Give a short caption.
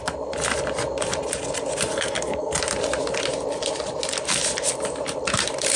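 Crinkling and scraping of thin white protective wrap as it is pulled off a dark camera carrying case, with light clicks and rubbing as the case is handled.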